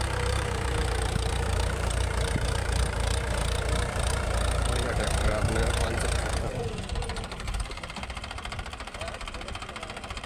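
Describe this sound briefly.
Mahindra 575 DI tractor's four-cylinder diesel engine running steadily under load while it drags a wooden plank leveller (patela) over tilled soil.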